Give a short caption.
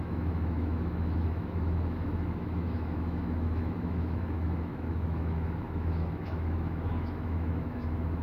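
Stadler GTW diesel train standing with its engine idling: a steady low hum.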